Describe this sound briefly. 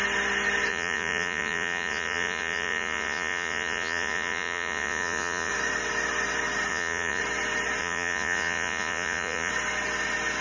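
Electric Fusion juicer's motor running steadily at speed, a little loud, as cucumber pieces are fed through it for juice.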